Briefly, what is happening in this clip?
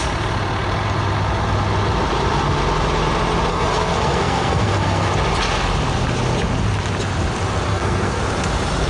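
Trucks driving around a construction site.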